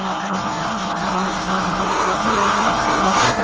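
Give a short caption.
Race car engine running at steady high revs, heard from inside the stripped cabin.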